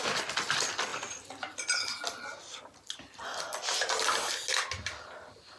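Eating at a table: cutlery and chopsticks clicking against ceramic bowls and plates, with scattered light clinks and soft noises of eating.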